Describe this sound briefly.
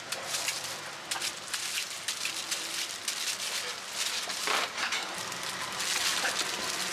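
Crinkle-cut knife slicing firm guava on a wooden board, with crisp cuts and small clicks, and plastic glove and bag crinkling as the slices are handled.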